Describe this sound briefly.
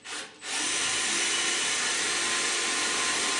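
Angle drill fitted with a shortened bit: two brief blips of the trigger.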